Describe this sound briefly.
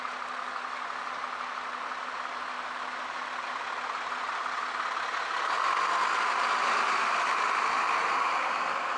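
Diesel engines of fire trucks running at idle.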